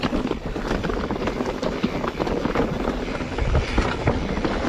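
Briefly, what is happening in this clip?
Mountain bike rolling over a rough trail: tyres crunching on loose ground and the bike rattling, with gusts of wind rumbling on the microphone.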